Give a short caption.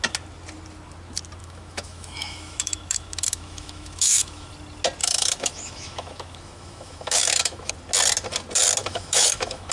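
Hand ratchet clicking in short bursts as fasteners are tightened into the mower's underside.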